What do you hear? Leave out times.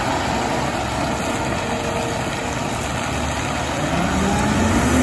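Dennis Eagle Elite 6 side-loader garbage truck's diesel engine running as it manoeuvres.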